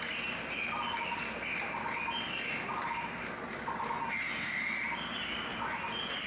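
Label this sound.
toy train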